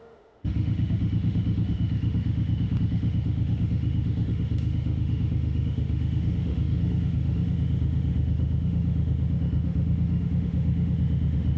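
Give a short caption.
Suzuki Boulevard M109R's 1783 cc V-twin idling steadily with an even, rapid pulse.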